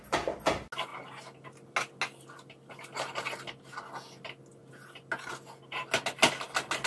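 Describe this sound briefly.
A heavy spoon stirring thick, thickening urad dal batter in a steel pan.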